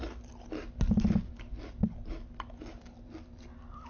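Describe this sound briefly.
Close-miked crunching and chewing of tortilla chips (nachos), with crisp crackles throughout.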